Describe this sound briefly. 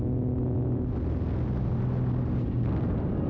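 Single-engine light aircraft's engine and propeller droning steadily at jump altitude, with rushing wind from the open door.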